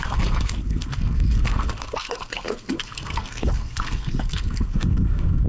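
Shallow water splashing and sloshing as a hooked yellowfin whiting is drawn in at the surface and grabbed by hand. There are many small sharp splashes and drips over a low rumble.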